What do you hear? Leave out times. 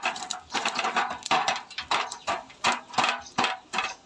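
Chickens clucking close by, mixed with clinking and clattering of a wire grill grate being handled over a steel charcoal grill box.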